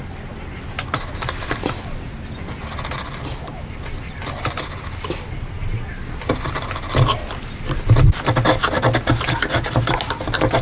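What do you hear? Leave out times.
Steel hand chisel cutting out a mortise in a timber beam: irregular clicks and knocks as the edge is driven in and levers and pares the wood, with chips splitting free.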